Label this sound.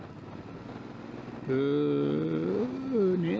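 motorcycle engine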